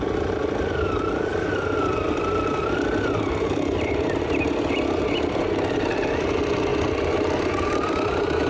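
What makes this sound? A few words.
truck horn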